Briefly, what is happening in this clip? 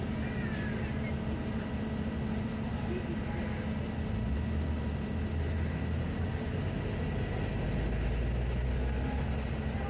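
Steady city street traffic with a constant engine hum.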